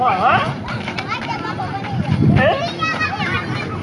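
Children's high voices shouting and calling out at play, with sharp rising calls.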